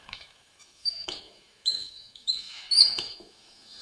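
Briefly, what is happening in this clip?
Marker squeaking on a whiteboard in a series of short, high-pitched strokes as a heading is written.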